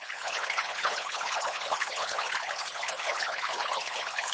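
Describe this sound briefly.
Stream water rushing and splashing through the gaps between a row of stepping stones, a steady splashing rush that starts abruptly.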